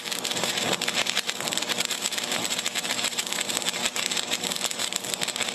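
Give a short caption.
Stick-welding arc of a 3/32-inch 6013 electrode on DC electrode positive at about 65 amps, laying a bead on 14-gauge sheet steel.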